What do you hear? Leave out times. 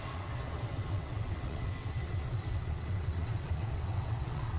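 Jet airliner engines running.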